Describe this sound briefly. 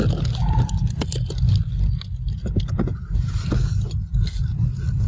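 Close rustling, scraping and irregular soft clicks from monkeys grooming with their fur right against the microphone, over a steady low rumble.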